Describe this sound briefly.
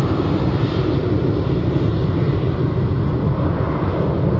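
Airbus A321-231 jet engines (IAE V2500 turbofans) spooling up for take-off.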